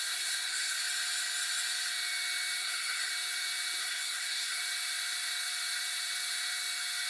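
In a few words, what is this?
shop vacuum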